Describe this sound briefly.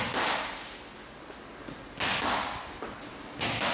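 Boxing gloves smacking focus mitts during pad work: about five sharp hits, irregularly spaced, each with a short ring of room echo.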